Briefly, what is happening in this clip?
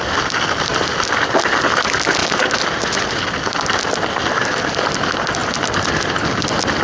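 Mountain bike tyres rolling over crusty snow and ice: a steady rushing noise dotted with many short clicks and ticks.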